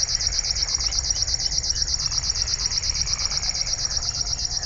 01:18 Berlin, Buch, Moorlinse - pond, wetland ambience
Deutschland, 4 June